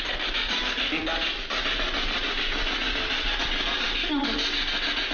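Loud steady hiss of radio static from a spirit box sweeping stations, with faint snatches of voice breaking through about a second in and again near the end.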